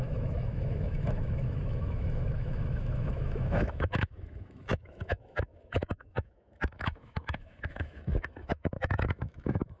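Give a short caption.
Muffled, steady low rumble of river water moving past a submerged GoPro's waterproof housing.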